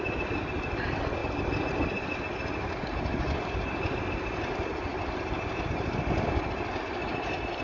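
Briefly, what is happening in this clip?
Class 20 diesel-electric locomotive's engine running, a steady rumble with a high whine held throughout.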